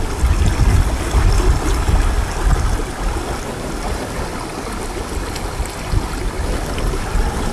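River water running over a fast riffle, with wind gusting on the microphone as an uneven low rumble.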